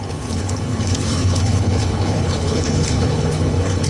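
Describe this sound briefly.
A spatula stirring thick potato curry in a steel pot, scraping and knocking against the pot's side.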